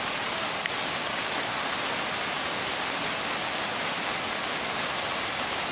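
Rushing floodwater: a river in spate surging past a steel truss railway bridge with its water almost up to the deck, a loud, steady roar.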